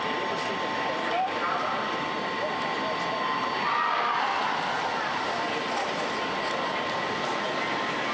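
Spectators cheering and shouting in an indoor pool arena as a swimming relay gets under way, a steady wash of many voices.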